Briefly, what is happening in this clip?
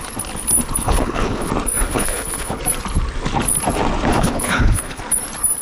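Mountain bike riding down a dirt forest trail: tyres rolling on dirt, with the bike rattling and knocking over bumps and roots.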